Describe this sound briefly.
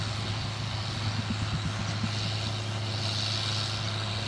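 John Deere diesel tractor engines running steadily.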